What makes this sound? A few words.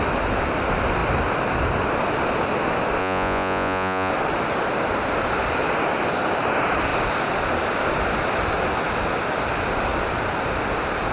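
water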